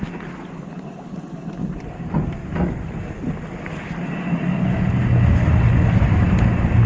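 Wind rumbling on the microphone aboard a fishing boat at sea, growing louder about four and a half seconds in, with a few faint clicks.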